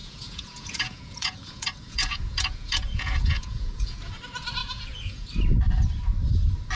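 A hand working through buttermilk in a clay pot to gather the churned butter, with irregular sharp clicks and taps against the pot. A short wavering bleat-like animal call comes about four and a half seconds in, and a loud low rumble about five and a half seconds in.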